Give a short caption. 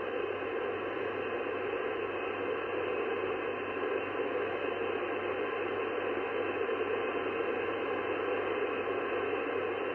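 sBitx transceiver receiving the 11 m band in upper sideband: steady band-noise hiss from its speaker, cut off sharply near 3 kHz by the receive filter.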